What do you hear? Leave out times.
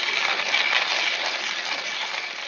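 Hand-crank coffee grinder being turned.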